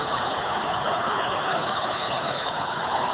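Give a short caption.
Youth basketball game sounds in a large indoor hall: a basketball dribbling, players' and spectators' voices calling out in the background, and a few short, high sneaker squeaks on the court.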